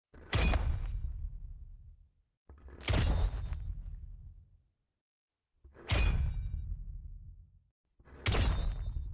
Sound effects > Animals
custom monster footstep sound Super Shredder variant 01132025
super shredder inspired bladed footstep sounds.